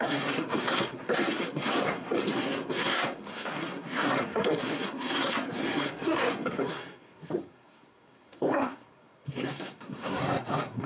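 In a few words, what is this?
hand plane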